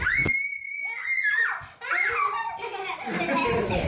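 Children shrieking at play: one long high scream held for about a second and a half near the start, then more excited squeals and shouting.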